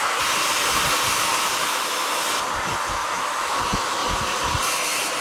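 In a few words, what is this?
hair dryer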